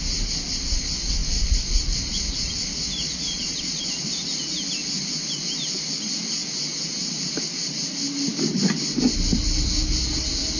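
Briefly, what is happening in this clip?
A dense, steady chorus of insects buzzing at a high pitch.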